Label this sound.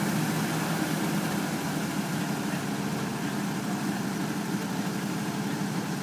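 truck engine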